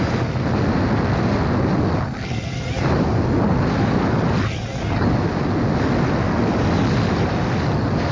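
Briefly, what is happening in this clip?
Ducted 4-inch drone's motors and propellers running in flight, a loud rushing drone noise with wind on the microphone.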